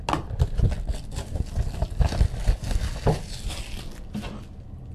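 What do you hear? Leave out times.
Trading cards and their plastic packaging being handled on a table.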